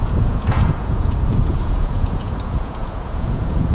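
Footsteps on pavement with wind rumbling on the microphone.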